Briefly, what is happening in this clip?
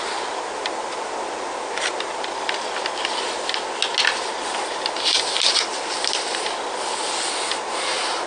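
Double-sided origami paper being folded and creased by hand: crisp paper rustling and scraping as fingers press and run along the folds, in several separate bursts.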